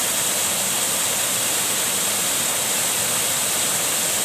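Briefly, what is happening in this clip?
Small river waterfall pouring over a rock ledge into a pool: a steady, unbroken rush of falling water.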